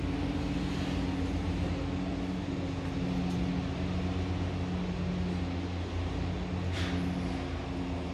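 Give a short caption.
An engine running steadily at an even low pitch.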